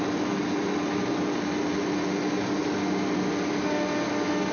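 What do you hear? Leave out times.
CNC router running steadily as it cuts wood cabinet panels, its spindle and dust extraction making a continuous loud noise with a constant hum. Higher whining tones come and go as the cutter works.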